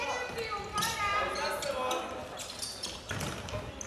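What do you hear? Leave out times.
Futsal game sounds in a large sports hall: repeated knocks of the futsal ball being kicked and bouncing on the hard court, under voices shouting, with the hall's echo.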